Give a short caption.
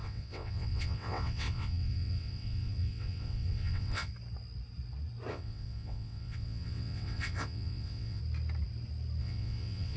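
Hands handling a plastic twist-port adapter and its screws on the back of a dish antenna: a few scattered sharp clicks and taps. Under them runs a steady low rumble and a faint steady high-pitched whine.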